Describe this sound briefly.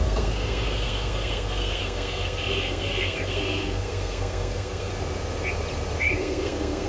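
Wild birds calling.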